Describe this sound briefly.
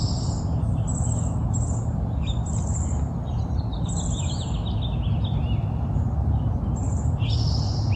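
Several songbirds singing and chirping.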